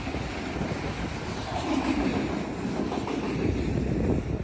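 CN freight cars rolling past close by, their steel wheels rumbling and clattering on the rails, a bit louder in the middle.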